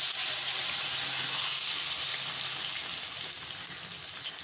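Yogurt-marinated chicken poured into hot ghee in a pan, setting off a loud, steady sizzle that slowly dies down. A short knock just before the end.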